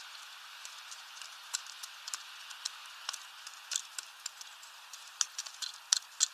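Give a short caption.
Rock pigeons pecking at black sunflower seeds in a feeder tray: a steady run of quick, irregular clicks and rattles of beaks striking seeds and hulls.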